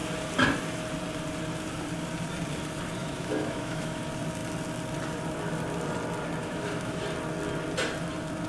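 Steady running noise of a commercial kitchen's lit gas range burners and exhaust hood fan, with a constant hum under it. There are two short sharp knocks, one near the start and one near the end.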